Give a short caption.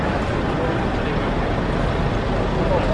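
Busy city street ambience: a steady wash of traffic noise with the voices of passing crowds mixed in.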